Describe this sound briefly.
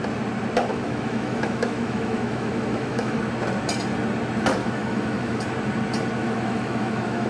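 A metal spoon clicking and scraping against a plastic container and a metal sheet pan while sliced almonds coated in syrup are tossed and spread out: scattered sharp clicks.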